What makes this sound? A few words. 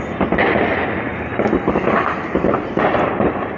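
fireworks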